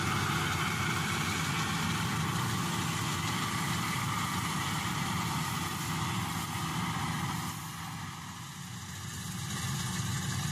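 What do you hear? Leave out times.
Maxxi Bimo 102 rice combine harvester running steadily as it harvests rice, a continuous engine drone.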